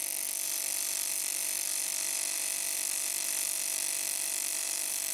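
TIG welding arc on aluminium, a steady electrical buzz with a bright hiss above it, as filler is run into a hole being welded shut.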